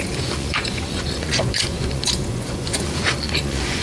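Close-up chewing of a mouthful of lamb biryani rice, with a few sharp mouth clicks and smacks.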